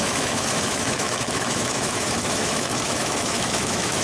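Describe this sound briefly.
Curry sauce with canned salmon simmering in an open skillet: a steady bubbling sizzle.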